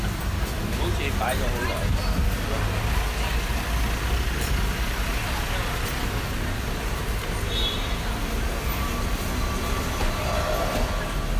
Soundscapes > Urban
Street Ambience, Bangkok, Thailand (Feb 22, 2019)
Urban soundscape recorded in the streets of Bangkok, Thailand, on February 22, 2019. Captures the noise of traffic, pedestrians, street vendors, and the general city atmosphere.
ambience, Bangkok, field, noise, pedestrians, recording, Thailand, traffic, urban, vendors